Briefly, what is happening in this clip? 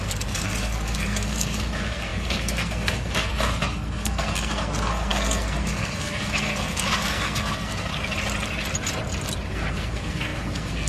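LEGO train running on plastic track: a steady, dense clicking and clatter of small wheels and gears.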